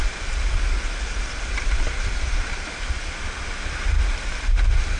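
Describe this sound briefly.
Irregular low rumbling buffets of wind and movement on a head-mounted camera's microphone as the wearer walks down a dirt forest trail, over a faint steady rush of the river below.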